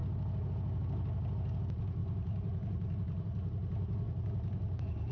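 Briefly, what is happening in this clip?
Motorcycle engine running steadily: a dense, low, pulsing rumble.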